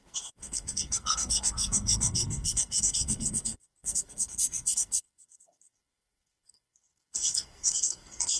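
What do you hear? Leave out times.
Alcohol marker tips rubbing on paper in quick back-and-forth strokes as they fill in colour, a dry scratchy sound.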